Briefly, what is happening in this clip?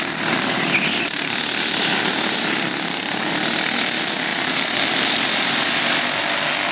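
Racing kart engines running at high revs with a buzzing note that sweeps up and down as the karts accelerate and lift off through the corners.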